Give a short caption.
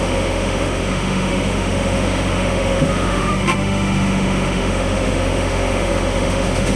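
Heavy diesel engines of a JCB 3DX backhoe loader and a Tata tipper truck running steadily under load as the backhoe tows the stuck truck on a rope. A thin steady whine cuts in and out several times.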